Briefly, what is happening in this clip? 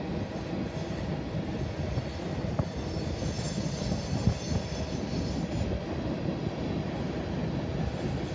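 CSX freight cars rolling steadily across a steel girder railroad bridge, a continuous heavy rumble of wheels on rail. High-pitched wheel squeal comes and goes at times.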